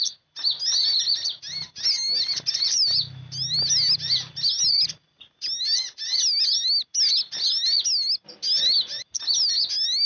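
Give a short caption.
Sunbirds (sogon and konin, also called kolibri ninja) calling in an agitated way on a bird-lure recording: rapid, high-pitched chirps in fast runs, broken by short pauses.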